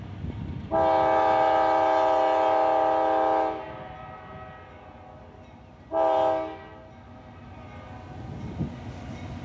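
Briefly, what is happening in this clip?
Nathan K5LA five-chime air horn on the lead CSX GE AC44CW locomotive sounding for a grade crossing.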